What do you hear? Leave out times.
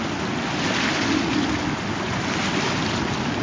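Wind-driven waves lapping and breaking against a stony shore, with a steady rush of wind across the microphone.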